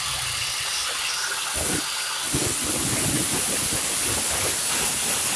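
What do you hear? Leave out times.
Handheld angle grinder running continuously.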